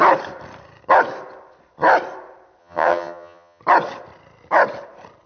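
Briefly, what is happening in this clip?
Doberman pinscher barking: a low growl first.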